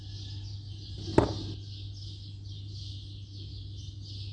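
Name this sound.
wooden sticks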